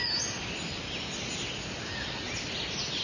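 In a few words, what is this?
bird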